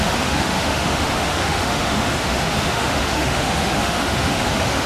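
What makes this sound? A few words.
spillway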